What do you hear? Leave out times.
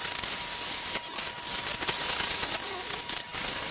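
Handheld rotary tool, a Dremel-like grinder, running with a steady whine while its bit grinds spray paint off small plastic puzzle-cube pieces. The rasping grows and fades as the bit is pressed onto the piece and eased off.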